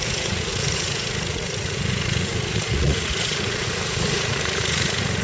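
Wind buffeting the microphone: a steady low rumble with hiss, with one brief louder thump about three seconds in.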